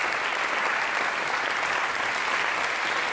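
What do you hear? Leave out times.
Audience applauding.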